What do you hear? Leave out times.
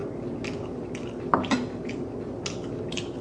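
Close-up eating sounds.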